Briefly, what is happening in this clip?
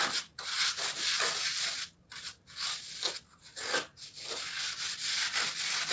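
Hand tool rubbing and scraping over fresh cement plaster on concrete stair treads in repeated rasping strokes.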